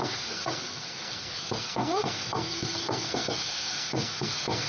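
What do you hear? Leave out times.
Ground beef sizzling as it fries in a pan, with a steady hiss.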